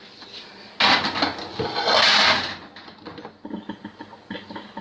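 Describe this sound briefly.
Kitchen containers and utensils being handled on a counter: scattered clinks and knocks.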